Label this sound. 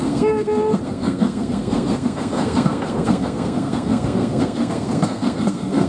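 steam train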